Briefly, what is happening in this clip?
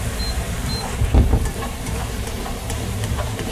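Tofu cubes sizzling in a hot non-stick frying pan while a slotted spatula stirs them.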